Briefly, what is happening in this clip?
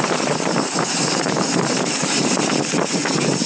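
Mountain bike descending a dirt trail at speed: tyres rolling and crunching over the dirt while the bike clatters and rattles over bumps, with wind buffeting the microphone.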